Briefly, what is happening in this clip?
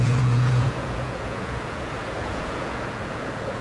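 Electric train running noise at a station platform.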